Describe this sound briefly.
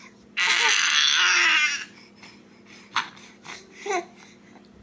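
Infant crying.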